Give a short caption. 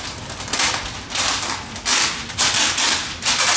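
Parchment paper pulled off its roll in the box and spread over a baking sheet.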